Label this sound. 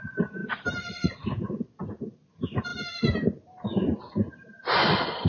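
goat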